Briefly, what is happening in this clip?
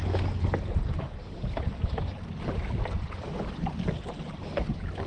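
Wind buffeting the microphone with a low rumble, over scattered small clicks and knocks of someone clambering over breakwater boulders.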